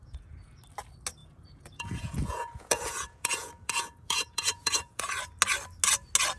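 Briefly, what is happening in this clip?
A metal skimmer scraping cream out of a metal frying pan and clinking against the cooking pot.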